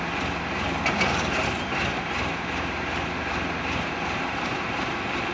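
Escorts Powertrac 4455 tractor's diesel engine running steadily with an even low rumble while it works a mounted loader backhoe, with a few metallic clanks a second or two in.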